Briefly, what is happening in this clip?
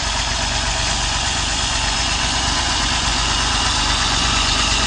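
Massey Ferguson MF240 tractor's three-cylinder diesel engine running steadily under load as it pulls an uprooted fruit tree out on a chain. It grows gradually louder as the tractor comes closer.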